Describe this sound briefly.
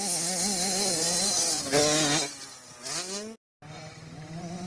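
Small two-stroke minicross dirt bike engine buzzing as the bike is ridden, its pitch rising and falling with the throttle.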